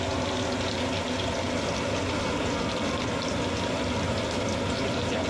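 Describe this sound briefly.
Pork collar deep-frying in a pot of hot oil, steady sizzling and bubbling as the pieces start to turn golden, with a low steady hum under it.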